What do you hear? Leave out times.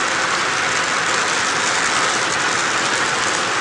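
Model railroad freight cars rolling past on the track, a steady even rushing of wheels on rail.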